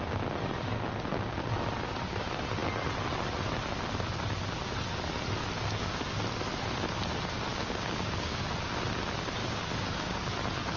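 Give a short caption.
Steady rain falling, an even hiss with a steady low hum underneath.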